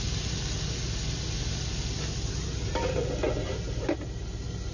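Chicken pieces sizzling and frying in an electric skillet. About four seconds in, the skillet's glass lid is set on with a sharp clink, and the sizzle turns a little quieter under it.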